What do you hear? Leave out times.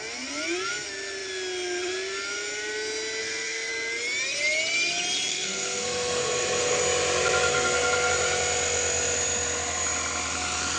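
Electric radio-controlled model helicopter (a T-REX 450 in an EC-135 scale body).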